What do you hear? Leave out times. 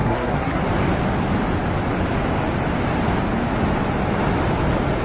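White-water rapids of the River Nile rushing and churning over rocks, a loud, steady noise with no let-up.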